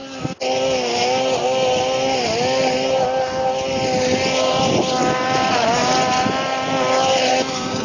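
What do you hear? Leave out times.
Cordless electric grass trimmer running with a steady whine.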